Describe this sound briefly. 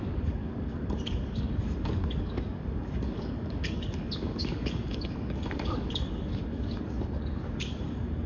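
Irregular sharp knocks of a ball being struck or bouncing in a large indoor hall, over a steady low background hum.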